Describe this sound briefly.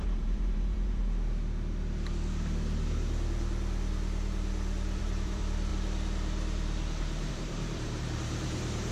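Nissan 240SX's KA24DE 2.4-litre inline-four starting up and running at a steady idle, run after a coolant flush so the coolant level can be checked.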